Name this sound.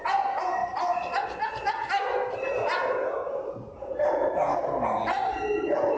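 dogs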